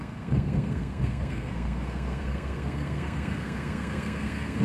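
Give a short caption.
Engine and road noise heard inside the cabin of a moving vehicle, steady.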